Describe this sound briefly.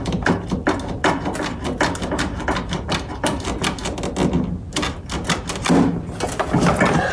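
Scattered clicks, taps and rubbing of hands working fuel line fittings and hose clamps on a tractor engine, with a few louder knocks now and then.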